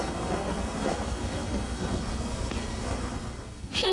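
A steady rushing noise from the film's soundtrack, with a few faint clicks, easing off shortly before the end and cut off by a short sharp sound at the very end.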